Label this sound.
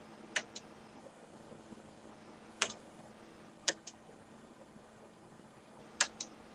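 clicks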